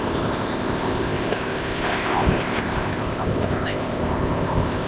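Steady wash of surf on a beach, mixed with wind blowing across the microphone.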